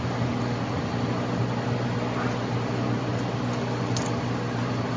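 Steady hum of a running machine, a constant low pitch under an even hiss.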